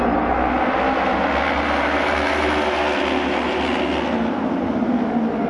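Japanese auto race motorcycles, 600 cc twin-cylinder racing bikes, running at speed on the oval track. The engine noise swells to its loudest about the middle and then eases off.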